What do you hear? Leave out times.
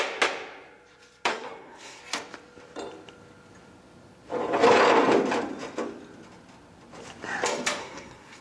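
Hammer tapping a steel pipe tack-welded to a flange, knocking it gently into square with the flange.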